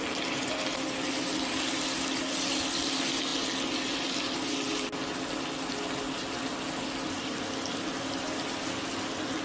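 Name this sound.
running water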